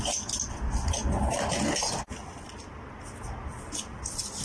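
Small cardboard parcel being torn open by hand: quick crackling and tearing of tape and cardboard for about two seconds, then fainter, scattered rustling as the flaps are pulled back.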